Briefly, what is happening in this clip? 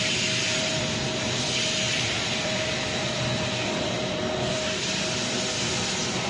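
Kärcher SGV 8/5 steam vacuum cleaner running with a steady motor whine.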